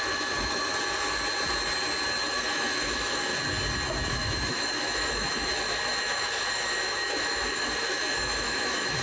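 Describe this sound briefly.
KitchenAid Artisan stand mixer running steadily with a high motor whine, its beater working through egg-yolk and oil batter in the stainless steel bowl.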